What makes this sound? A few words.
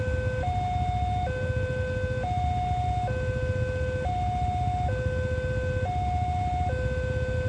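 crossing alarm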